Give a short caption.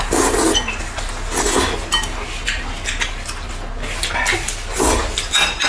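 Close-up eating sounds: noodles being slurped and eaten, with chopsticks tapping and clinking against glass and ceramic bowls in short, irregular bursts.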